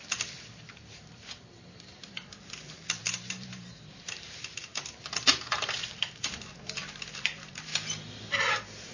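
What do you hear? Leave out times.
Scattered small clicks and taps of screws and plastic parts being handled and fitted into the plastic chassis of a Philips D6350 cassette recorder during reassembly.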